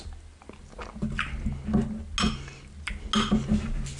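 Metal spoon scraping and clinking against a glass mug while scooping soft ice cream, with two sharp ringing clinks in the second half, amid soft wet chewing sounds.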